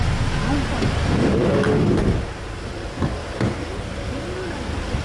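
A Hyundai Starex van's door shutting with a loud thump about two seconds in, after which the background rumble drops. About a second later come two sharp clicks like a door latch being worked. Voices murmur faintly in the background.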